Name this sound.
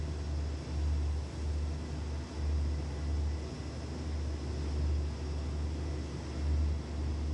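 diesel train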